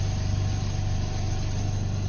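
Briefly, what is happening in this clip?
Steady low hum with a faint high whine above it.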